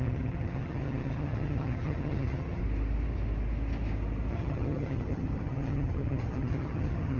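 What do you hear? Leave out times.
Heavy cargo truck driving past close by, its engine running over a steady low rumble.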